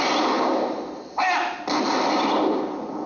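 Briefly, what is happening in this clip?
Three volleys of gunfire from an old film's soundtrack, heard over loudspeakers in a hall.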